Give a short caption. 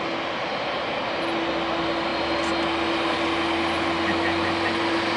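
Boeing 767-300ER's twin jet engines running at taxi power as the airliner rolls along the taxiway: a steady rushing noise with a held hum.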